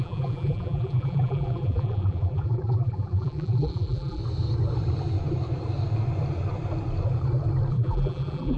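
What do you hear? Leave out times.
Steady, muffled low rumble of sound picked up by a camera submerged underwater.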